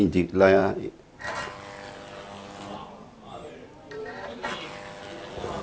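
A Jacob's ladder, driven by a 220-to-4,000-volt step-up transformer, buzzing steadily as its electric arc burns between the wires. The buzz sets in about a second in, after a man's brief speech.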